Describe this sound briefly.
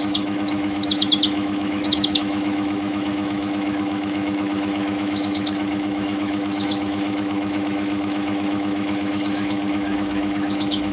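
Baby chicks peeping: groups of short, high cheeps that fall in pitch, coming in bursts with pauses between.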